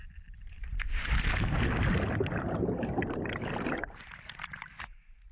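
A dense rush of air bubbles heard underwater, loud bubbling and gurgling full of small pops, which begins about half a second in and cuts off suddenly about four seconds later.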